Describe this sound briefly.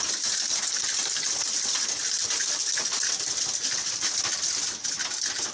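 Tippler pigeons in a loft cooing, over a steady high hiss with many small clicks throughout.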